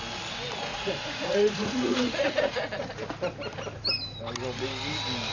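People talking indistinctly over a steady low drone from the boat's engine, with a brief high-pitched sound about three and a half seconds in.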